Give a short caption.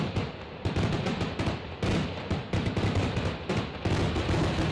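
A vedikkettu fireworks barrage.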